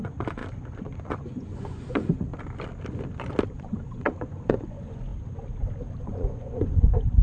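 Plastic tackle box and the hard lures inside it clicking and rattling as they are handled, with scattered sharp knocks. A low rumble comes in near the end.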